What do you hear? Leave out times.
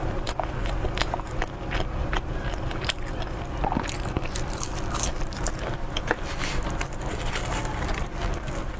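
Close-miked eating: steady chewing and biting with many small wet mouth clicks, over a steady low hum.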